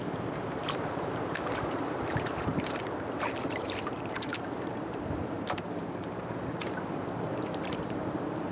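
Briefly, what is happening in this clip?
Steady wash of water around a wooden boat.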